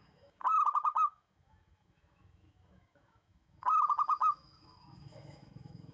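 Zebra dove (perkutut) cooing: two short phrases of quick staccato coo notes, about three seconds apart.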